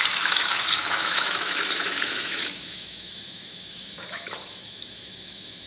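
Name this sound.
pouring water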